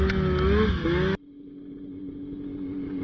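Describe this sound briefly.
Snowmobile engine under way across snow, revving up and down as the throttle is worked.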